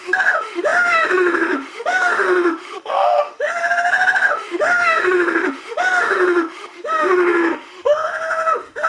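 A man wailing in pain in a long string of cries, about one a second, each rising and then dropping in pitch.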